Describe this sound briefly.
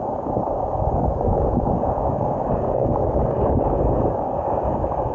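Heavy hurricane swell breaking and washing over granite boulders at high tide, a dense rushing surf with several deep thuds from wave impacts.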